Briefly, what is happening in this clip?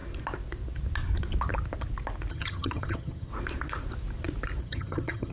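Close-miked wet mouth sounds: irregular lip smacks and tongue clicks from silently mouthing words into the microphone without voice, the ASMR 'fishbowl effect'.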